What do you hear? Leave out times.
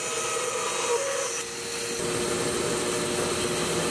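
Large cast-iron band saw running, its blade cutting through a thick block of yellow cedar along a curve.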